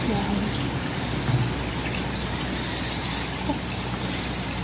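Steady, high-pitched chirring of insects.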